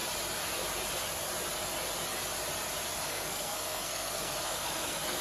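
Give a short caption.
Pressure washer spraying a high-pressure jet of water into a wet shaggy rug: a steady hiss of spray.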